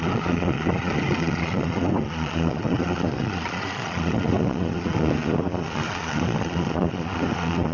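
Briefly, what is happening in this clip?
Passenger train coaches running along the track at speed: a steady, loud rumble and clatter of wheels and carriage, heard at an open coach window.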